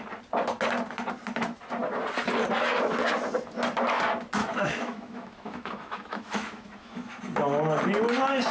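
A flexible translucent plastic sheet being bent and handled against an aluminium tube frame, making rustling and scraping with a run of sharp clicks and knocks. Near the end a person's voice makes a wavering, drawn-out sound for about two seconds.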